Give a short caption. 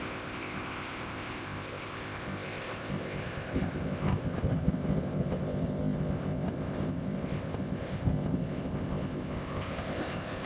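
A 2 ft gauge narrow-gauge train, its Alan Keef diesel locomotive hauling open coaches, running past and on along the track.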